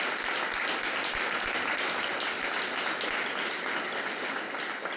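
Audience applauding in a hall, a dense patter of many hands clapping that fades away near the end.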